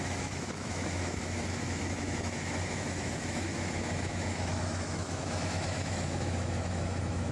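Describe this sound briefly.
Heavy diesel engines of a crawler dozer and an excavator running steadily.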